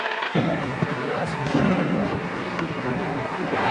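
Wind rumbling on the microphone, starting abruptly about half a second in, with a few players' shouts carrying across the pitch.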